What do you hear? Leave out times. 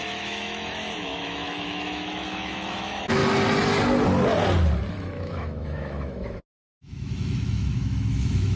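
Modified mini pickup trucks' engines revving and accelerating hard through the gears on street drag launches, with tyres squealing from wheelspin. The sound changes abruptly several times.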